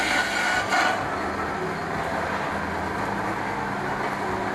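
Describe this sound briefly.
Busy open-air market ambience: indistinct voices and chatter over a running motor vehicle engine.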